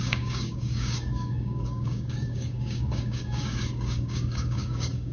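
Small crafting brush scrubbing paint onto a painted picture frame in quick dry strokes, about four a second, to darken and antique the finish.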